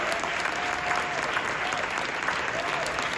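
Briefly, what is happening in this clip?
Audience applauding loudly, a dense steady clapping with a few voices cheering over it.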